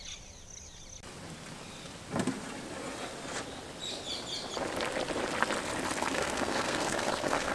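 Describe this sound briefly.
Water boiling and bubbling in a large aluminium pot of macaroni.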